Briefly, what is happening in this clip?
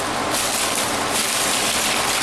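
Crumpled paper rustling and crinkling in uneven bursts as a kitten burrows through a recycling bin full of paper, over a steady background hiss.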